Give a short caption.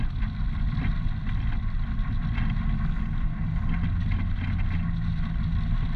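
ATV engine running steadily as the quad cruises along a gravel road, with a continuous hiss of wind and tyre noise over the engine's low hum.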